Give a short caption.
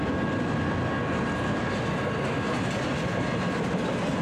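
Freight train of double-stacked container cars passing close at speed.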